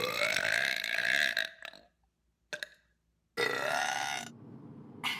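A woman burping: one long, drawn-out burp of about two seconds, then after a short gap a second, shorter burp about three and a half seconds in.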